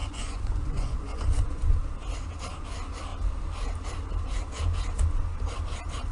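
Coloured pencil scratching on paper in many short, quick strokes as lines are sketched, over a steady low rumble.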